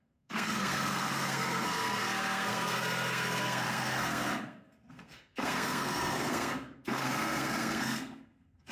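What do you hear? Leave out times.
Small cordless one-handed reciprocating saw cutting through a plastic bucket, running in many short bursts that start and stop.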